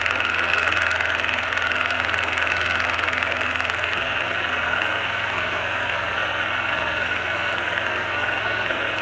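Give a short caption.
Diamond DA20 light aircraft's piston engine and propeller droning steadily, heard from inside the cockpit.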